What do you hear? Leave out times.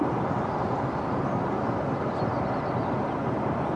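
Steady road traffic noise, a continuous rumble of vehicle engines and tyres.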